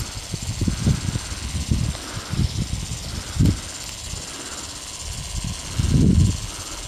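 Low, uneven thuds and rustling of someone walking through moorland heather and rough grass, with wind buffeting the microphone and a faint steady hiss underneath. Two stronger rumbling thumps come a little before the middle and near the end.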